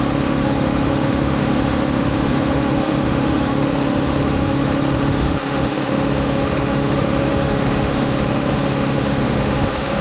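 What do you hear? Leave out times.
Husky C304H 30-gallon two-stage air compressor running steadily as it pumps up the tank, with a shop vac running alongside.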